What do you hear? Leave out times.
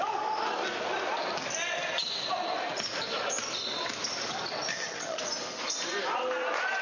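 Basketball game in a large echoing hall: the ball bouncing on the hardwood floor, short high shoe squeaks, and voices of players and spectators throughout.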